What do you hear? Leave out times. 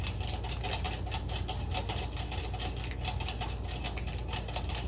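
Large rabbit drinking from a water bottle's metal sipper tube: a fast, steady run of clicks from its licking and gulping.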